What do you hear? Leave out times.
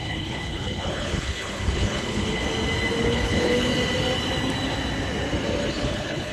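Southeastern Class 375 Electrostar electric multiple unit pulling away from the station, its traction motor whine rising steadily in pitch as it accelerates, over a wheel-and-rail rumble.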